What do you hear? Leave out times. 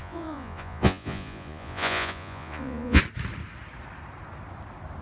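Consumer aerial fireworks going off in a finale.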